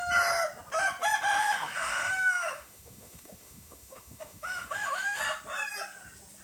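Animal calls: a long, slightly falling cry, then a run of shorter wavering calls that stop about two seconds in, and fainter, choppier calls again from about four seconds in.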